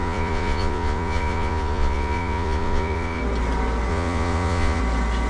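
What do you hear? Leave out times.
Mini excavator's diesel engine running steadily, heard from inside the cab, with whining tones that step up and down as the hydraulics work the boom and bucket.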